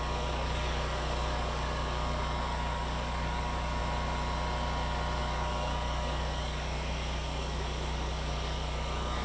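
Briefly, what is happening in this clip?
Westinghouse 20 kW portable generator's V-twin engine running steadily at constant speed.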